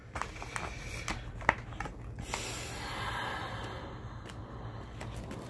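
Clear plastic bag crinkling and rustling around a folding knife as it is lifted out of its foam-lined box and handled, with scattered small clicks and one sharper click about one and a half seconds in.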